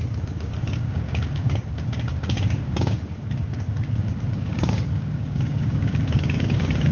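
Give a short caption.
A slow procession of heavy cruiser and touring motorcycles passing at low speed, their engines running in a steady low rumble.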